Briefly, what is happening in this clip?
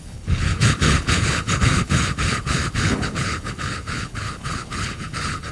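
Microphone handling noise.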